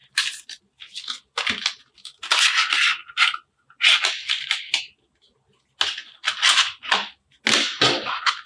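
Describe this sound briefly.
Cardboard and plastic packaging being handled and opened by hand: irregular taps, clicks and scrapes, with longer stretches of rustling as the clear plastic tray and paper card are taken out.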